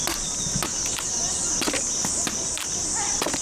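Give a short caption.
Knife chopping the spiky rind off a raw jackfruit held upright on a wooden tree stump, each stroke a sharp knock.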